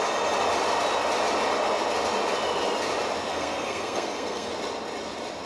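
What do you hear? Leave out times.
48V 1000W electric-bicycle hub motor running under throttle and spinning its wheel.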